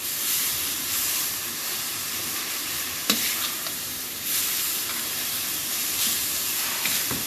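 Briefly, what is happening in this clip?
Beef, bean sprouts and vegetables sizzling in a wok while a metal spatula stirs and tosses them, clicking and scraping against the pan again and again over a steady frying hiss.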